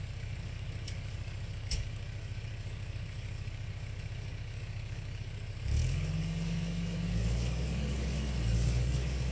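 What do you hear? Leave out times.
Farm tractor's diesel engine idling steadily.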